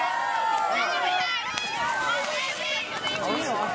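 Spectators' voices overlapping, several people talking and calling out at once, with no single voice standing out.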